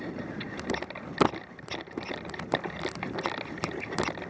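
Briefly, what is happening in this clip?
Mountain bike riding over a trail of dry leaves and thin snow.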